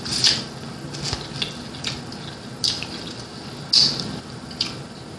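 Eating sounds: scattered sharp, wet smacks and clicks from biting and chewing corn on the cob, the loudest about two-thirds of the way through. Near the end, two quick crackling clicks come as a plastic water bottle is handled and opened.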